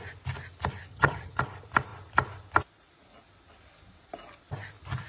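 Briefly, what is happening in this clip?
Kitchen knife chopping vegetables on a wooden cutting board.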